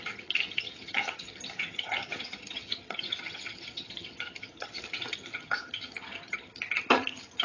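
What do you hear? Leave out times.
Hot oil sizzling and crackling in a nonstick kadhai after frying capsicum, with a steel ladle scraping the pan as the last pieces are lifted out.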